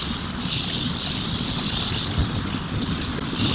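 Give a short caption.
Chorus of singing insects: a steady high-pitched trill.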